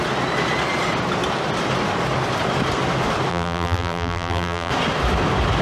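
Roller coaster lift-hill chains clattering as coaster trains climb the lift. Wind buffeting the microphone adds low rumbling gusts from about four seconds in.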